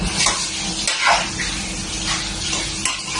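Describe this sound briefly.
Oil heating in an open pressure-cooker pot on a gas burner: a few faint pops and clicks over a steady low hum.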